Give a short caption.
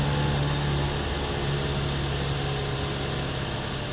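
Cessna 172M's four-cylinder Lycoming O-320 engine and propeller running at takeoff power, heard from inside the cockpit.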